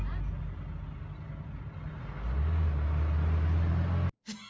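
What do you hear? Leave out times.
Road noise of moving traffic recorded on a phone: a steady low rumble of engines and tyres.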